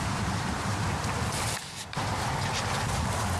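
Wind buffeting the microphone: a steady low rumble, with a short break a little over one and a half seconds in.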